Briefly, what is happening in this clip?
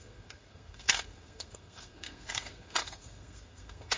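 Stickerless 3x3 speed cube being turned by hand.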